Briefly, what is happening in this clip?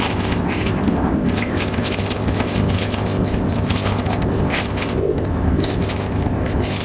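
Supermarket ambience: a steady low hum under a continuous bed of scattered clicks, clatter and rustling from goods being handled, with indistinct background voices.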